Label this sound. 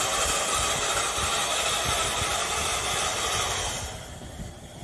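steam locomotive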